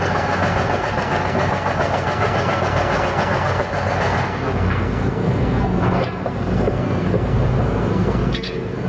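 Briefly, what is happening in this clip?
Street track-construction site noise: heavy machinery engines running steadily, with a few sharp knocks and some voices in the background.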